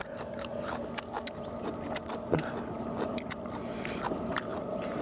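Crisp jar-roasted rat being pulled apart and eaten, a fast irregular run of crunches, crackles and sharp clicks.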